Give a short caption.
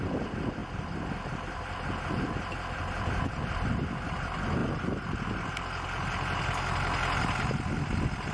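Ford F-550 fire truck's engine idling steadily, with wind buffeting the microphone.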